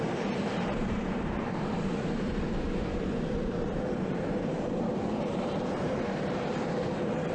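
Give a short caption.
USAF Osprey tiltrotor running steadily: a loud, even rush with a constant hum underneath and no change in pace.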